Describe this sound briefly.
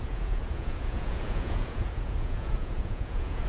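Surf breaking and washing in among the concrete pilings of a pier, with strong wind buffeting the microphone in a steady low rumble.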